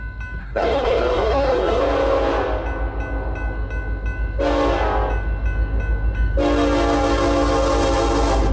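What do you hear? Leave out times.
A railroad crossing bell rings steadily with an even pulse while an approaching Norfolk Southern freight locomotive sounds its horn in the grade-crossing pattern: long, long, short, long. The last blast is held as the locomotive's low rumble grows and it reaches the crossing.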